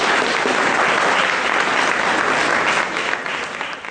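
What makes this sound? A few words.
applause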